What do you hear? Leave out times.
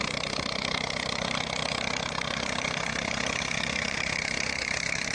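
Home-built aerosled's 15-horsepower Forza engine and large pusher propeller running hard as the sled skims across a meltwater puddle on the plane.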